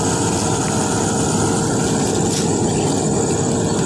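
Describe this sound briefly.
Steady outdoor ambience at a reservoir bank: a continuous high-pitched insect trill with a steady low hum underneath, and a few faint clicks.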